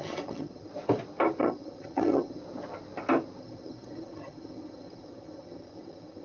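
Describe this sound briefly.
Wooden blocks and thin brass pipes being picked up and set down on a wooden workbench.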